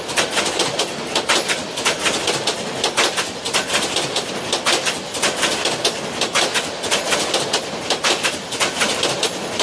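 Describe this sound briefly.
Brahmaputra Express intercity passenger coaches passing close by at speed. The wheels clatter over the rail joints in a fast, steady run of clicks over a continuous rolling rumble.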